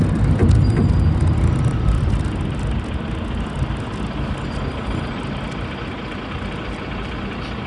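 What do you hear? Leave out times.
City bus running.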